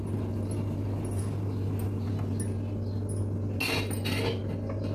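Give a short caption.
Steel kitchenware knocking and clinking as a kettle of hot water is handled and lifted off a gas stove.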